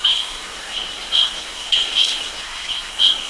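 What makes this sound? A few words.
bird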